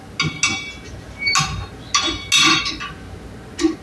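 Short metal clicks and scrapes of screws and fittings being worked by hand at the underside of a Harbor Breeze ceiling fan's motor housing. There are about six brief sounds, the loudest a little past halfway.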